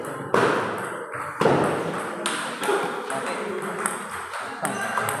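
Table tennis rally: the celluloid-type ball clicking off paddles and the table in a string of sharp pings. The two loudest hits come about a second apart near the start, followed by lighter clicks.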